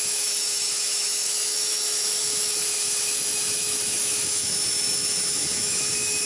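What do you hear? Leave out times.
Euroboor ECO.50S magnetic drill running with its brushed 1200 W motor whining steadily while an annular cutter bores into thick steel plate. The pitch sags briefly a few times as the cutter takes load.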